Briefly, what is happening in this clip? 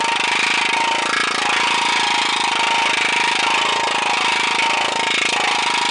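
Planishing hammer running steadily, its dies rapidly hammering a sheet-metal motorcycle fender panel as it is worked through, smoothing the area that was just heat-shrunk.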